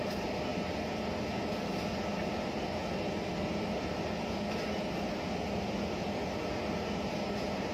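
A steady mechanical drone with a constant low hum, unchanging throughout.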